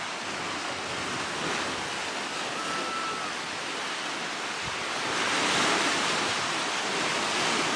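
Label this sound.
waves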